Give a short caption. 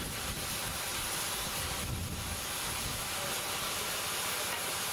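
Fowler BB1 steam ploughing engine hissing steam.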